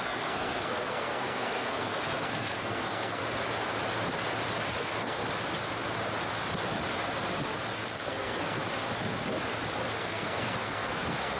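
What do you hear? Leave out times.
Boat running at speed: steady rush of the churning wake and wind buffeting the microphone, with a low outboard engine hum underneath.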